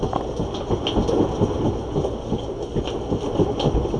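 Dense crackling and rumbling handling noise: plastic bags rustling as a hand rummages through a bin of packets, with the camera being moved and rubbed about.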